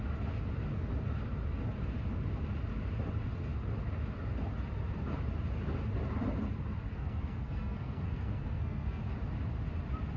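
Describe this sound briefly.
JR West 223-series electric multiple unit running at speed, a steady loud rumble of wheels on rail and running gear, with a faint whine from the traction motors. It is running hard to make up a delay.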